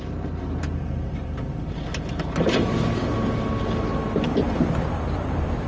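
Car engine running, heard from inside the car as a steady low hum, with a few short knocks a little before halfway and two or three sharp clicks later on.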